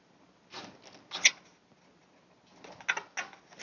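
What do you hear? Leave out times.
Red Sharpie marker and fingers rubbing and squeaking on an inflated latex balloon as the chest symbol is coloured in: a handful of short scratchy strokes.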